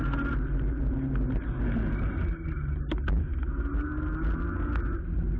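Wind rumble on the bike-mounted camera's microphone and road noise as a fat-tyre electric bike rides between queued cars, with a whine that comes and goes and two sharp clicks a little past the middle.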